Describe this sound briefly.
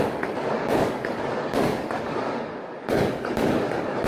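Aerial fireworks going off.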